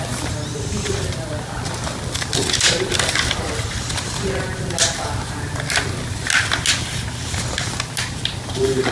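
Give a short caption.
A sheet of paper being folded and creased by hand on a wooden surface: scattered sharp paper crackles and taps as fingers press the folds flat.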